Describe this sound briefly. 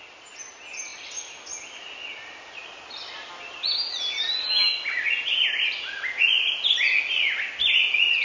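Songbirds singing.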